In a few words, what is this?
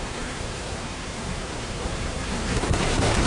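noise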